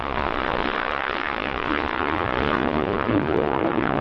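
Four F-16 Fighting Falcon jets flying past in formation: a loud, steady jet roar.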